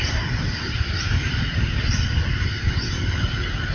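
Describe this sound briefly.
Outdoor wildlife ambience.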